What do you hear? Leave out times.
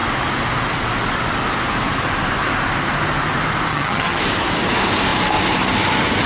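Steady street traffic noise: a continuous rush of passing vehicles.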